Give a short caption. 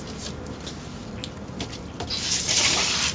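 Rustling of a cardboard LP sleeve being handled and a vinyl record sliding out of its paper sleeve.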